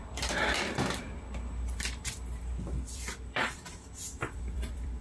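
Tarot cards being shuffled by hand: a run of soft card rustles and taps, with one sharper snap of the cards about three and a half seconds in.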